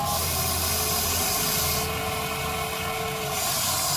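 Electric motors of a Huina RC excavator whining steadily as the arm lowers and the bucket pushes into mud, the whine starting about half a second in and stopping after about three seconds.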